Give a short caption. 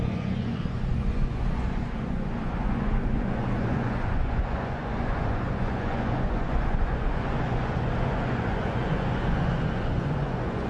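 Road traffic noise: engines of passing cars and motorcycles running over a steady rush of road noise.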